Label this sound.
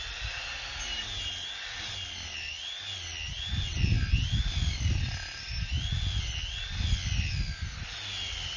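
angle grinder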